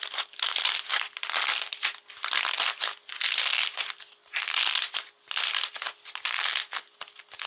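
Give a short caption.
Hardened coating on blue clay cracking and crunching as hands squeeze and pull the pieces apart, exposing the soft foam clay inside.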